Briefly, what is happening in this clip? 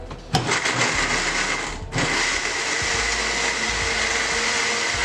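Countertop blender blending fruit and water.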